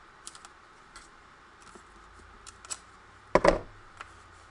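Scissors trimming the edge of a paper-covered book cover with a few small, faint snips, then one louder knock about three and a half seconds in.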